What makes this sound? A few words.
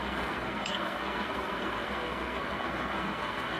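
spoon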